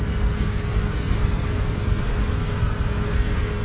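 Steady mechanical hum with a low rumble and a faint constant tone under it; a single sharp click near the end.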